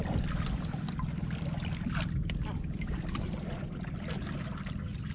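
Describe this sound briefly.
Water splashing and dripping as a crab lift net is hauled up by hand beside a boat, over a steady low rumble.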